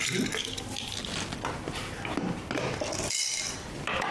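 Scattered clicks, knocks and light clinks of a glass jar of coffee beans being handled on a wooden table.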